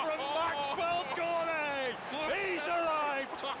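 A man's voice calling out excitedly and without pause as a goal goes in, the pitch swooping up and down.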